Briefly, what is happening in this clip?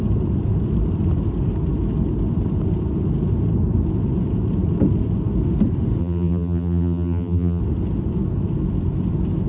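Road noise of a moving car heard from inside its cabin: a steady low rumble of tyres and drivetrain.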